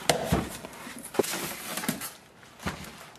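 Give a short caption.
Handling noise of unpacking a laser printer: a utility knife cutting the cardboard box open, packaging and paper rustling, and irregular knocks and clicks as the printer's plastic body and scanner lid are handled.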